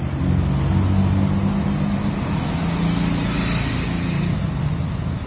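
A vehicle engine running steadily, a low hum.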